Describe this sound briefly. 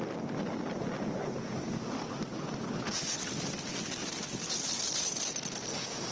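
Skeeter ZX20 bass boat running fast on its 250 hp outboard: engine noise and rushing water, heavily buffeted by wind on the microphone.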